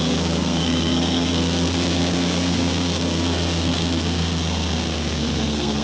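Airboat's engine and large air propeller running steadily as the boat skims over the water, a constant low drone over a rush of wind and water hiss.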